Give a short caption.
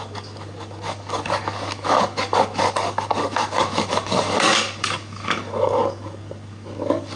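A small plastic tub being cut to size by hand: irregular snips, clicks and scraping of the thin plastic.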